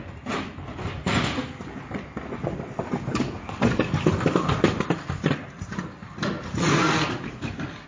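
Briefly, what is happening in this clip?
Kick scooter wheels rolling and rumbling on concrete, uneven in level.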